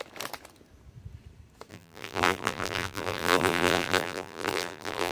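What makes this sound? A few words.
snack bag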